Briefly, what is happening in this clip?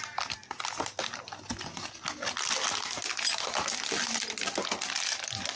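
Cardboard packaging being handled and opened.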